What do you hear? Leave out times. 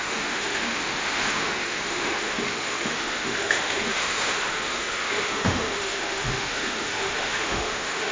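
Steady rushing hiss of a gas-fired soybean steamer running under the cloth-lined drums.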